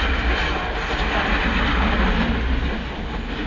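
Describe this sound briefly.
Czech Railways class 471 CityElefant double-deck electric multiple unit passing close by, its wheels running on the rails.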